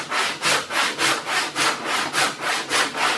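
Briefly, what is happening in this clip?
Handsaw crosscutting a 3-inch-thick solid hickory slab.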